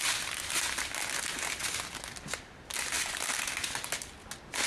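Clear plastic sleeve of diamond-painting drills crinkling and rustling as it is handled and turned, in two stretches with a brief pause about two and a half seconds in.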